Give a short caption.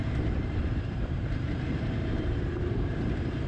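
Motorcycle engine running at trail-riding speed on a dirt track, its pitch rising and falling as the throttle opens and closes, over a steady low rush of wind noise.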